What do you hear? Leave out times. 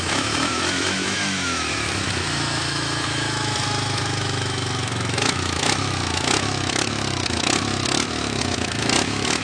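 ATV engine running and being ridden off, its pitch rising and falling with the throttle, with scattered knocks and rattles from the machine along the way.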